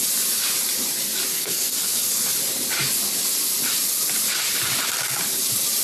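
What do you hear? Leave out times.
Kitchen tap running steadily into a sink as hands are washed, with a few light knocks and clatters.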